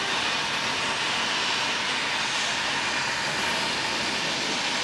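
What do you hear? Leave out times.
Jet airliner engines running at high power on a wet runway: a loud, steady rushing noise that holds level throughout.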